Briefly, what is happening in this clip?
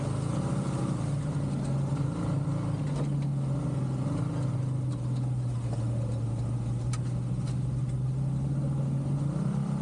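A motor vehicle's engine running steadily, its low drone wavering a little up and down in pitch as the revs change.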